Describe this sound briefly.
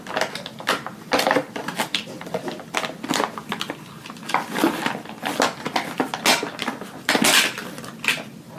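Stiff plastic toy packaging being handled and pulled at while an action figure is worked free of it.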